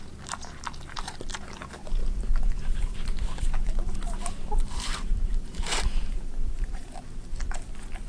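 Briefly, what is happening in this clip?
German shepherd chewing raw meat on the bone close up, with repeated wet crunches and cracks as it bites through the bone.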